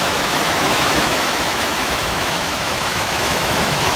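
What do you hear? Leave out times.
Small sea waves washing over a rocky shore.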